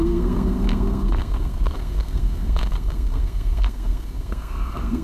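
Rumble and buffeting on the microphone from a bicycle ride over a rough, broken forest trail, with scattered knocks and rattles. A steady low hum sounds for the first second or so and again near the end.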